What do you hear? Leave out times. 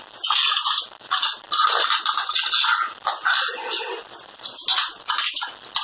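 Hands handling a plastic ribbon spool and pushing it into a cardboard storage box.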